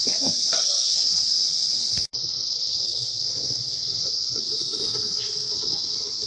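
Insects chirring in a steady, continuous high-pitched drone, with a brief dropout about two seconds in.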